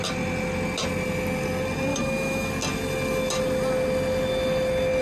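JCB 3DX backhoe loader's diesel engine running under load with a steady whine over a low rumble while the backhoe lifts and dumps soil. A sharp click repeats about every three-quarters of a second, stopping about three and a half seconds in.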